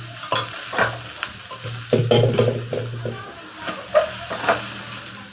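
Metal spatula scraping and knocking against an iron kadhai as fried soya chunks are scooped out, a handful of separate sharp scrapes and clinks.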